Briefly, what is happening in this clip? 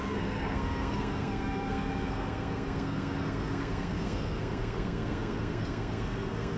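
A vehicle engine drones steadily as it drives at speed, with short horn blasts.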